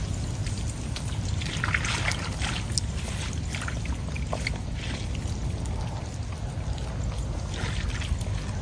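Hands groping and scooping in shallow mud and water, with scattered small splashes and wet squelches over a steady low rumble.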